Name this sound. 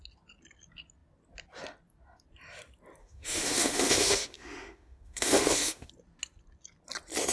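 noodle slurping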